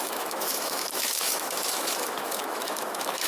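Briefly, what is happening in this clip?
Split bamboo strips rustling, scraping and clicking against each other as a basket is woven by hand, with many irregular crackles.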